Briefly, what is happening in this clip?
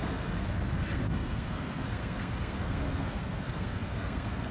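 Hurricane wind and heavy rain: a steady rushing noise with a low buffeting rumble of wind on the microphone.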